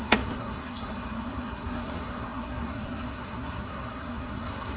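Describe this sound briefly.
Steady low mechanical hum at one fixed pitch.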